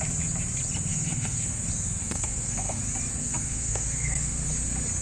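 Insects chirring in a steady, high-pitched drone, over a low steady hum and a few faint ticks.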